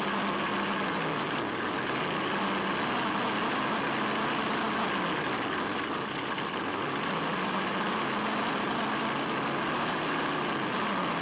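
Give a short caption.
Simulated V8 engine sound from a Sense Hobby ESS-One sound module's speaker on a 1/10 RC buggy.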